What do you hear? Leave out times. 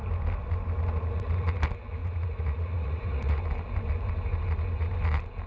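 Wind rushing over the microphone of a camera on a road bike moving at about 25 to 28 mph in a race pack, a steady, heavy low rumble with road and tyre noise under it. A few sharp clicks come through.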